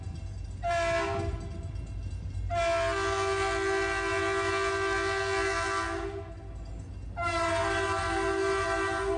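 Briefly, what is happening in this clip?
A diesel freight locomotive's horn blows a series of long and short blasts for a grade crossing, over the low rumble of the engines.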